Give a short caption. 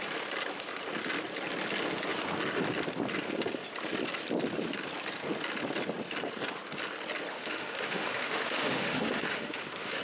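Choppy water slapping and splashing against a small inflatable boat's hull as it is paddled, in an irregular run of small knocks and splashes.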